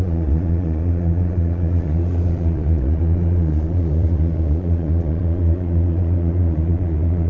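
Steady low rumble of road and engine noise inside a moving car's cabin, cruising on a highway.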